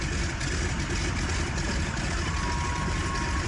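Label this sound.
aircraft engine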